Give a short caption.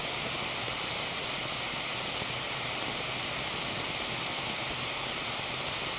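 Small blowtorch flame hissing steadily as it is played on a wedge of blue cheese, with the cheese sizzling as it melts.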